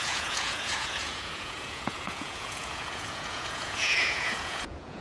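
Seasoned chicken breasts sizzling in a frying pan over a small spirit burner: a steady frying hiss with a few sharp pops about two seconds in. The sizzle swells briefly near the end, then cuts off.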